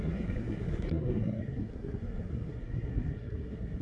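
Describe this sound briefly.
Honda CRF250 Rally's single-cylinder engine running as the bike rides along a gravel track, mixed with rumbling wind and road noise on the bike-mounted microphone.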